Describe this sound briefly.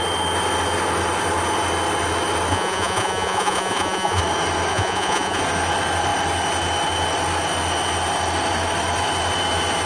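Diesel freight locomotives working hard as they pass close by, hauling a heavy loaded scrap train up a grade, with a low engine throb under a high steady whine.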